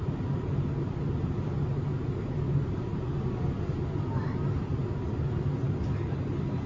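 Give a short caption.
Linimo 100-series HSST maglev train running along its guideway, heard inside the car: a steady low rumble with a faint thin high whine.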